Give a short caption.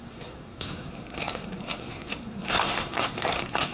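Soft scraping and pressing of sticky bread dough in a glass bowl.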